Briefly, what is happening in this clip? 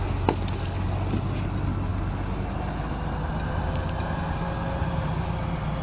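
BMC Pro logging truck's diesel engine running steadily at low revs under a load of logs.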